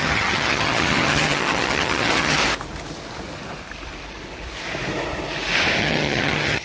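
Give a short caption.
Sea surf washing on a beach, with wind buffeting the microphone.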